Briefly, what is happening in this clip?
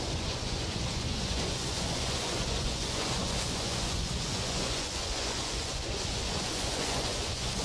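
Steady rush of sea surf and wind at the shoreline, with wind rumbling on the microphone.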